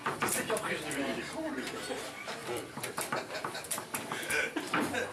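Sharp clacks of a foosball ball being struck by the players' figures and knocking against the table, with rods clanking, over voices talking in the background.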